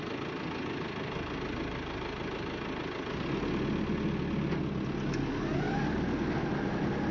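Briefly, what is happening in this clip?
Claas Arion 530 tractor engine running steadily while mowing grass with disc mowers, heard from the front-mounted mower.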